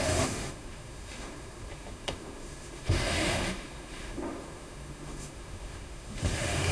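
Cotton embroidery thread drawn through 14-count cross-stitch fabric in three rasping pulls, each under a second and about three seconds apart, with a few faint ticks of the needle between them.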